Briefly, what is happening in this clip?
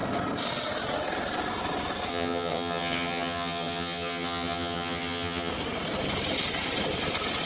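Homemade circular saw bench ripping dry acacia wood: the spinning blade cuts steadily with a loud hiss over a constant hum. The cutting noise thins out briefly a few times.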